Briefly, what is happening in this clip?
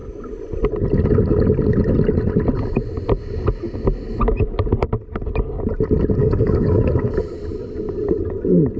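Scuba breathing heard underwater through a regulator.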